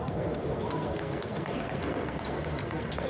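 Scattered sharp taps from a kendo bout, bamboo shinai knocking and bare feet on the wooden floor, over the murmur of a large hall.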